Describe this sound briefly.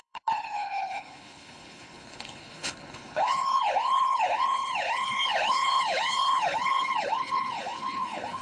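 Fire engine's siren.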